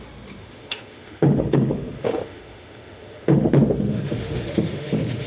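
Squad of drill recruits stamping their boots in unison on a paved parade square: sharp thuds in small groups, five or six in all.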